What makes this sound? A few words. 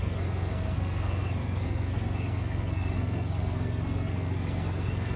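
truck engine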